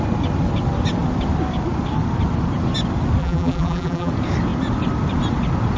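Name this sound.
prairie dog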